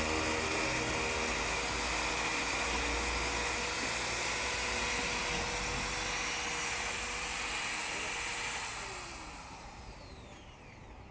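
Bosch electric drill with a mixing paddle churning a thick mix in a plastic bucket, running steadily with a constant whine. About nine seconds in it is released and winds down with a falling whine, leaving only quieter background noise.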